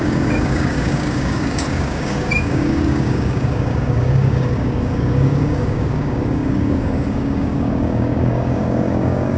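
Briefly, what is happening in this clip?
Jet engines of a Boeing 737 airliner running at low power as it rolls along the runway after landing, heard from a distance.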